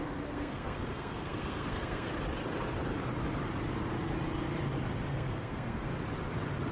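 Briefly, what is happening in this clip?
Street traffic.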